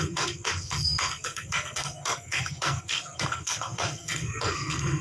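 Roti dough being slapped back and forth between bare palms to stretch it, about four slaps a second in an even rhythm, stopping near the end.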